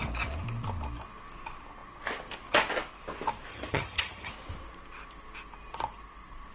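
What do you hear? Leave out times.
Steel roller chain clinking and rattling against a sprocket and a steel plate as it is handled and fitted, in a series of irregular sharp metal clicks.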